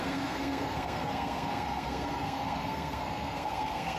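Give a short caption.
Freight train hauled by an EF81 electric locomotive rolling past, its wagons' wheels clattering over the rail joints in a steady, loud rumble.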